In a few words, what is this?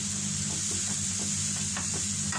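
frying onions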